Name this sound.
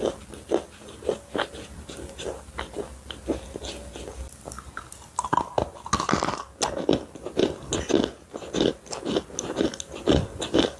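chewing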